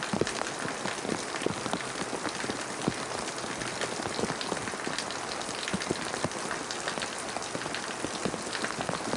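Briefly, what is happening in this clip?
Heavy rain downpour falling steadily on paving and foliage, with many sharp drop strikes standing out close by.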